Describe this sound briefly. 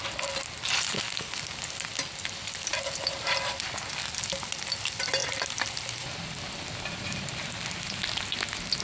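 Panko-crusted crab cakes shallow-frying in hot oil in a pan: a steady sizzle with frequent small crackling pops.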